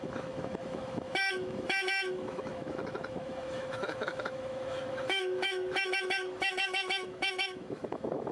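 A riverboat's horn sounded in short toots: two brief blasts about a second in, then a quick string of about six short toots a few seconds later, over a steady hum.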